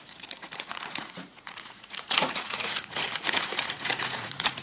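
Clear plastic bag crinkling as it is handled, in irregular bursts, loudest from about two and a half seconds in to near the end.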